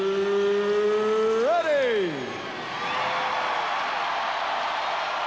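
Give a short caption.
A ring announcer's voice over the arena PA holds one long drawn-out word, its pitch creeping upward.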